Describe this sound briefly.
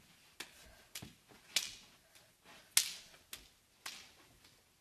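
Hands and forearms slapping against each other in a fast knife-defence parrying drill: a string of sharp, irregular smacks.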